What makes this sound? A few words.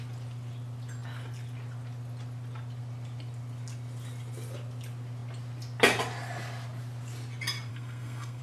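cutlery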